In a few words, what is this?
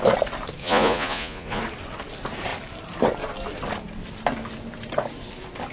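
plaster pouring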